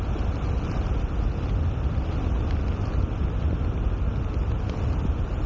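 Wind buffeting the microphone of an action camera on a bicycle descending at speed: a loud, steady low rumble.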